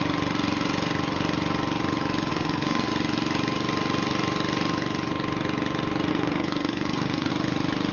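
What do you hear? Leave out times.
Garden pulling tractor's engine idling steadily with a rapid, even firing beat.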